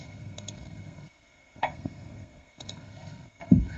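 A few faint, sharp clicks over a low steady hum: a quick pair about half a second in, then single clicks near two and three seconds, and a soft low thump just before the end.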